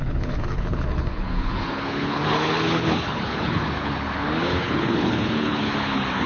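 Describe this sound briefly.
Lamborghini Urus Esteso's twin-turbo V8 through a Novitec sports exhaust, pulling hard under acceleration. The revs climb and drop back again and again through the gear changes.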